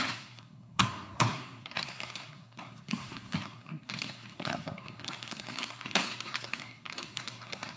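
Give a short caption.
Irregular taps and knocks with plastic crinkling: Magpul PMAG polymer rifle magazines being unpacked from their plastic bags and handled on a wooden table.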